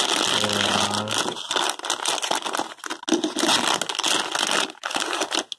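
Plastic packaging bag crinkling and rustling in a run of short, irregular crackles as hands handle it and dig through it.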